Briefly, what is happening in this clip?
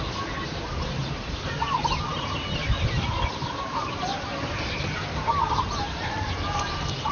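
Fowl clucking.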